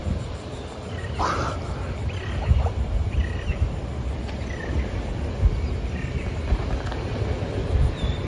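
Outdoor waterside ambience: wind rumbling on the microphone, with scattered short bird chirps in the background and a brief rushing puff about one and a half seconds in.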